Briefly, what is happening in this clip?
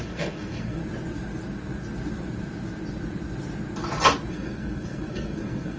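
Dishes and cutlery being washed by hand in a kitchen sink: scattered clinks and clatters.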